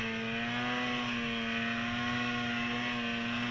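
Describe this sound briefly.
Polaris Pro RMK 800 snowmobile's two-stroke twin engine held at steady high revs while pushing through deep powder.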